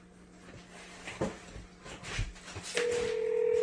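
Ringback tone of an outgoing phone call on a smartphone speakerphone: a steady ring starts about three seconds in and holds, meaning the dialled number is ringing and nobody has answered yet. A couple of faint knocks come before it.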